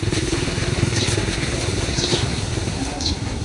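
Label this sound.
engine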